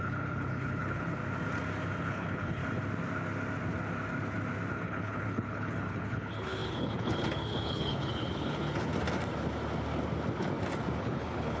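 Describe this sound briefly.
Auto-rickshaw engine running steadily while driving, with road and traffic noise, heard from inside the open cabin.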